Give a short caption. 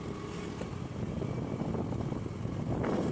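A vehicle on the move: steady low engine and road noise that swells and eases a little.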